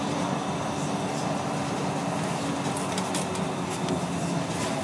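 Scania DSC1171 11-litre six-cylinder rear-mounted turbo diesel of a Scania L113CRL bus running at a steady pitch, with a few light clicks and rattles about three to four seconds in.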